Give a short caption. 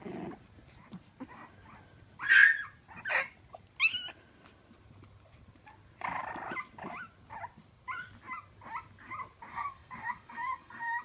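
French Bulldog puppies playing and squabbling: runs of high, wavering whines and squeals.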